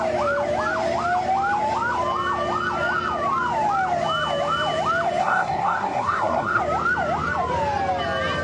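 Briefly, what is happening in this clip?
Fire truck sirens sounding at a fire scene.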